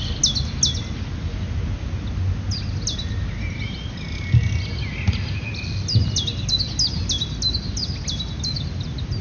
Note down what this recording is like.
Beilngries, Pauliweg 1 - Garden ambience. There may be nothing exceptional about this recording. Anyway, recorded where I grew up thirty years ago, this is more or less the soundscape of my childhood. [Hi-MD-recorder Sony MZ-NH900, external microphone Beyerdynamic MCE 82]